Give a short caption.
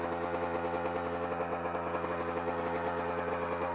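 Dirt bike engine running at a steady speed, its pitch holding even without revving.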